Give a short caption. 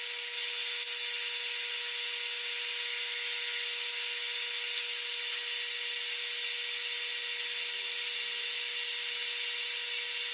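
A few light handling knocks.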